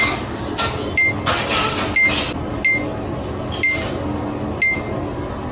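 SimpliSafe home alarm system beeping its exit-delay countdown while arming in away mode: short, identical high beeps, roughly one a second.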